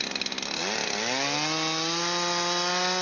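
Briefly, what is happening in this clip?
Stihl MS 441 two-stroke chainsaw on an Alaskan chainsaw mill, idling unevenly.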